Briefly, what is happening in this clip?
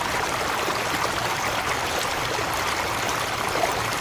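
Steady rain: a dense, even patter of many small drops that neither builds nor eases.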